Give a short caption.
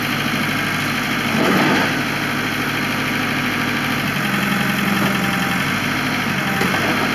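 Backhoe engine running steadily as the arm works, with a handful of loud knocks over it.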